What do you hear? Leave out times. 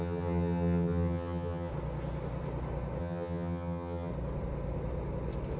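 Solaris Urbino 18 articulated city bus under way, heard from inside the passenger cabin: a steady low rumble of its DAF MX11 diesel engine and Voith automatic drivetrain mixed with road noise.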